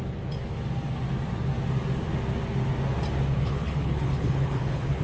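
Kubota M6040 tractor's diesel engine running steadily with a low drone, pulling a hay rake.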